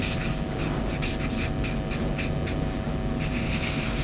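Marker drawing on flip-chart paper: faint, short, irregular scratching strokes, thinning out after about three seconds.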